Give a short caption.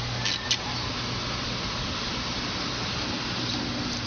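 A steady mechanical whir with a low, even hum.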